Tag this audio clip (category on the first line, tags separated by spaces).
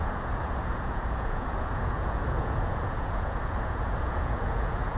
Soundscapes > Nature
alice-holt-forest soundscape natural-soundscape raspberry-pi field-recording phenological-recording meadow nature